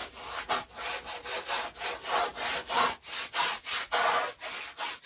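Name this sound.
brush on canvas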